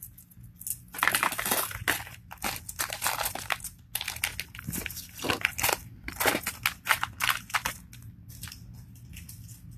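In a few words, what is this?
plastic bag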